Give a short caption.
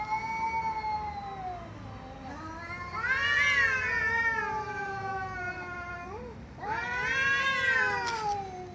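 Two tabby cats in an angry face-off, caterwauling: a run of long, wavering yowls that rise and fall in pitch.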